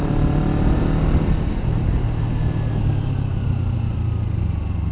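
Kawasaki Ninja 250FI's parallel-twin engine running under way. The note drops about one and a half seconds in, then its pitch falls slowly as the bike slows.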